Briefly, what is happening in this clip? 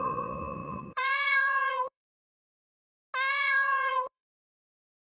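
Domestic cat meowing: six separate calls, the first two longer and falling in pitch.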